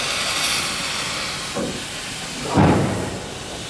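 Steam hissing from the cylinder drain cocks of a Bagnall industrial saddle tank locomotive, fading after the first couple of seconds. A single short low thump comes about three seconds in.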